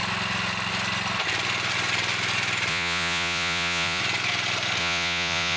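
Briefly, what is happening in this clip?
Mini tiller's small single-cylinder petrol engine running steadily while its tines churn dry, hard soil.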